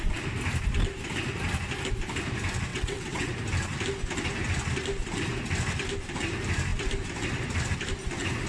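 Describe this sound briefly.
Nobel NBL 4800F automatic 1+1 disposable face mask making machine running at production speed: fast, continuous mechanical clicking and clatter over a steady machine hum.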